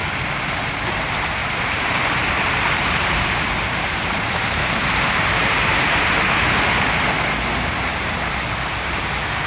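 Car tyres driving through floodwater on a street, a steady hiss of churned water and spray that swells a couple of times as vehicles pass.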